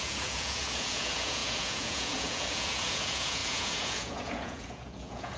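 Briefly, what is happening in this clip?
Garden hose spray nozzle spraying water onto the metal floor trays and gutters of a rabbit hutch, a steady hiss.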